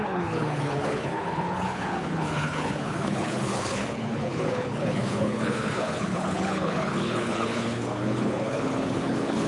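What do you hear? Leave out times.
Several 3-litre banger racing cars revving hard at once, their engine notes rising and falling over each other as they spin their wheels, with tyres skidding on the track.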